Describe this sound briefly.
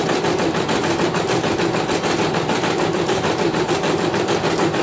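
CNY portable computerized embroidery machine stitching a design, its needle running in a fast, even rattle of strokes.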